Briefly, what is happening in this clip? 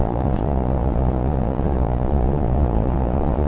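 Heavy surf against a lava-rock coastline: a steady, deep rumble of large waves, with wind on the microphone.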